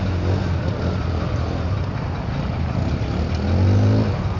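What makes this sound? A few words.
siren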